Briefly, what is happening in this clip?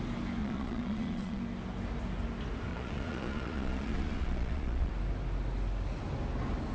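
Street traffic noise, motor vehicles running and passing with a steady engine hum.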